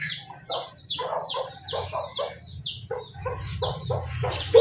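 A chick peeping over and over: short, high, downward-sliding peeps, about three a second.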